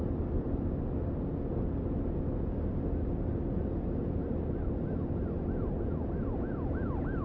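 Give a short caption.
Honda Monkey 125's single-cylinder four-stroke engine running steadily while cruising.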